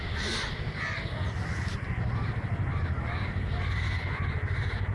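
Crows cawing a few times over a steady low rumble.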